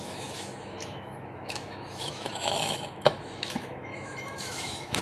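Dry jowar bhakri (sorghum flatbread) being torn and broken by hand: crisp crackling with scattered sharp snaps and clicks.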